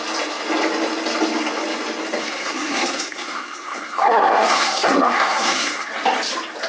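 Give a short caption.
Clothes being washed by hand: wet cloth scrubbed, lifted and wrung, with water splashing and sloshing in plastic buckets and a steel tub.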